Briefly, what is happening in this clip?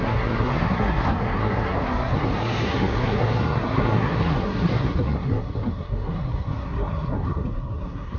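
An oncoming Indian Railways train sounding its multi-tone locomotive horn continuously as it approaches on the adjacent track.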